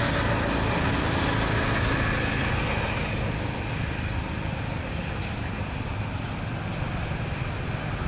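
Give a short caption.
Steady low background rumble.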